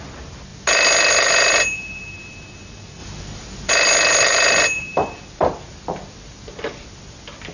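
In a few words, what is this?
telephone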